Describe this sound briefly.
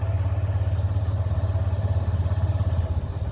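Motorcycle engine running steadily while riding at an even speed, a constant low drone under a steady rush of road and wind noise.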